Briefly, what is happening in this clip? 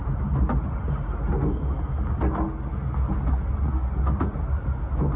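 Running noise of a 15-inch gauge railway carriage in motion, heard from its rear compartment: a loud, steady low rumble with frequent clicks and knocks from the wheels and running gear on the track.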